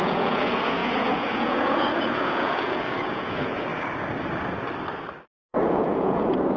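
F-16 fighter jet flying overhead: loud, steady jet noise, with a faint tone falling in pitch during the first few seconds. The sound drops out for a moment about five and a half seconds in, then the jet noise comes straight back.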